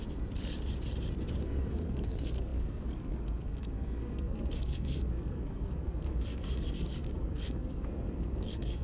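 Wind rushing over the microphone of a small camera mounted on a HobbyZone Champ ultra-micro RC airplane in flight: a steady, heavy low rumble, with brief higher hissy patches coming and going a few times.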